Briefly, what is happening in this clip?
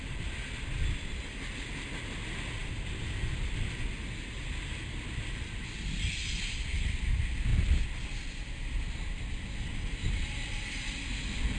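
Steady rumble of moving trains on the rails mixed with wind buffeting the microphone, heard from an open platform of a passenger train running close alongside a double-stack container freight.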